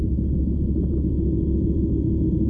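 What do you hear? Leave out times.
Muffled, steady low rumble with a constant hum, heard through water as a small 1/16 six-wheel-drive RC truck with electric motors drives along the riverbed underwater.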